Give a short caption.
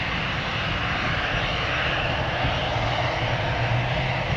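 Airbus A320 jet engines running as the airliner taxis past: a steady jet whine over a low rumble.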